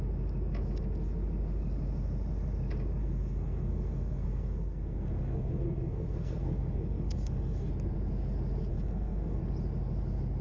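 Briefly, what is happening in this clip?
Fishing boat's engine running steadily, heard from on deck.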